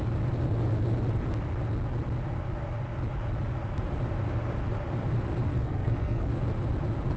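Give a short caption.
Steady, loud low rumble with a hiss above it: wind buffeting an outdoor webcam microphone, no bird calls.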